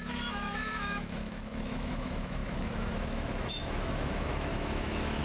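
A bus's multi-tone 'telolet' horn playing a quick stepped tune that stops about half a second in, then engine noise and motorcycles passing close by.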